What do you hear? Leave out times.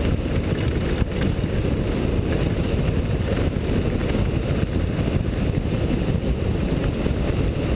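Wind rushing over a helmet-mounted GoPro and mountain-bike tyres rolling fast over a gravel trail, a steady loud rumble with small rattles from the bike.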